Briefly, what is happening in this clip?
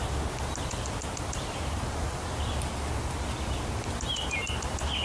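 Woodland birds chirping: clusters of short downward-slurred notes.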